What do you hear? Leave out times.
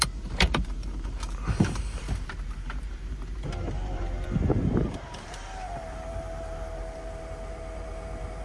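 2004 Ford Thunderbird's power convertible top being lowered.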